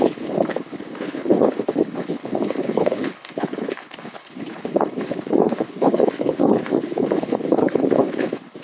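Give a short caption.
A person's footsteps walking on a paved asphalt trail, coming in uneven, irregular bursts of noise with a few sharper clicks.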